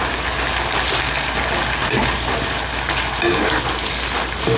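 Chicken livers and gizzards simmering in adobo sauce in a wok with a faint, steady sizzle, while a wooden spatula stirs and knocks against the pan three times.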